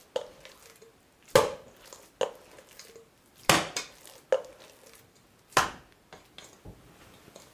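Minced pork being slapped down against the bottom of a stainless steel bowl, beating the mince to make it smooth and firm for cutlets. Wet thuds about once a second, the hardest every two seconds or so, each with a brief ring from the metal bowl.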